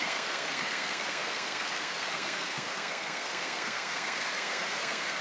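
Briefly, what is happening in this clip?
Steady rain falling, an even hiss of water with a few sharper taps of drops landing close by.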